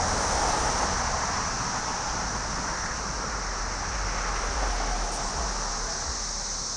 Soundscapes > Other
Kentucky Route 956 #1
Traffic on Kentucky Route 956, recorded where it crosses Silver Creek, just north of Berea, Kentucky USA. Recorded on 5 June2025 beginning at 13:49. Various cars, trucks, etc. Birds, frogs (at the creek) and insects (mostly cicadas). Microphone was on the south side of the road pointing north across the road. Westbound traffic moves right to left. On the right, is a pavement transistion from blacktop (the road) to textured concrete (the bridge). Mic was a Josephson C700S, configured as MS, converted to stereo in post. Recorder was a Sound Devices MixPre 10 II. Note on geolocation: At the time of uploading, the satellite photo shows the location in a field because the satellite photo used was taken before the extension of KY 956 was completed.
ambience, automobiles, birds, cars, field-recording, frogs, insects, traffic, trucks